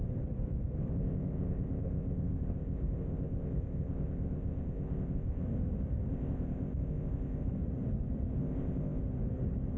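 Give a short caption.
Stock Yamaha Mio scooter's single-cylinder four-stroke engine running at a steady cruise, heard from the rider's seat over a constant rush of road and wind noise.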